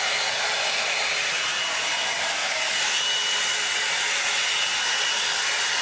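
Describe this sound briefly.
Drybar Double Shot oval blow-dryer brush running steadily: a hot-air styling brush blowing a constant rush of air with a thin high whine over it.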